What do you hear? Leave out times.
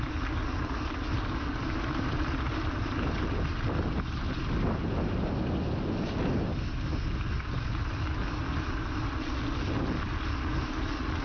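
Wind buffeting the microphone of a handlebar-mounted action camera on a moving mountain bike, a steady low rumble, mixed with tyres rolling on wet asphalt.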